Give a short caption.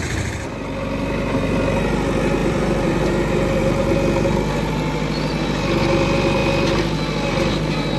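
Diesel engine of a JCB 3DX Xtra backhoe loader.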